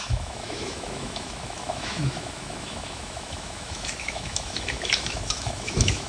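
Lathered, soapy hands rubbing and squeezing together, giving soft squishy wet sounds with scattered faint crackles. The loudest moment is a brief wet smack right at the start.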